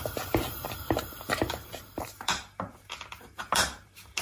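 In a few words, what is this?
wooden spoon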